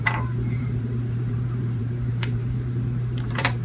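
Graham cracker pieces snapped in half by hand: a few short, sharp cracks, one about halfway through and a quick double crack near the end, over a steady low room hum.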